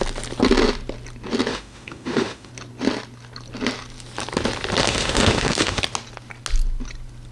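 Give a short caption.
A mouthful of hard pretzel pieces, Snyder's of Hanover Hot Buffalo Wing and Buttermilk Ranch Flavor Doubles, being chewed.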